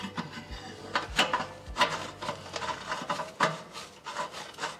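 A new electric heating element being threaded by hand into the tank port of a Suburban RV water heater. Metal threads and a gloved hand scrape and rub against the metal, with irregular clicks.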